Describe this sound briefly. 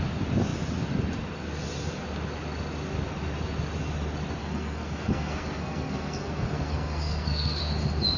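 Russian Railways Talgo 'Strizh' passenger coaches rolling past, their wheels knocking a few times over rail joints.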